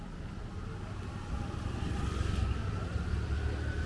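Motorcycle engine approaching, its low hum growing steadily louder.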